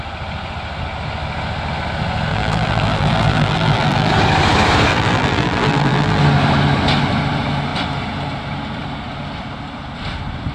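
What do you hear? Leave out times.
DGKU diesel railcar engine running as the railcar approaches along the track.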